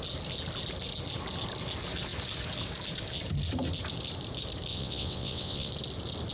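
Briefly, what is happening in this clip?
Steady high-pitched buzzing trill of an evening insect chorus, such as crickets, continuous and even throughout.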